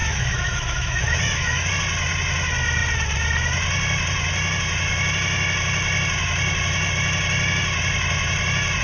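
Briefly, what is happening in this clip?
Low-compression Gen 5 454 big-block Chevrolet V8 with a high-lift, short-duration hydraulic cam, idling on a run stand while its carburetor is adjusted.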